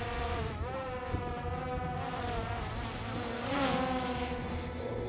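Quadcopter drone's propellers whining overhead, a buzzing pitched tone that wavers up and down as it manoeuvres and drops in pitch near the end.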